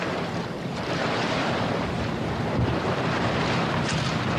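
Wind buffeting the microphone over small waves lapping at a gravel shore, with a brief low thump a little before three seconds in.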